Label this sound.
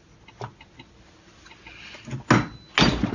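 hammer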